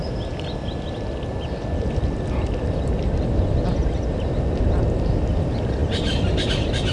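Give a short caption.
An Egyptian goose family with goslings feeding in shallow water.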